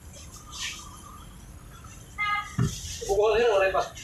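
Background voices of family members talking, heard near the end after a quiet stretch, with a short call and a knock just before.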